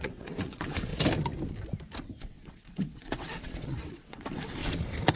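Irregular knocks and clunks from a Tohatsu outboard motor being tilted down from its raised position and taken by the tiller, getting ready to run in reverse.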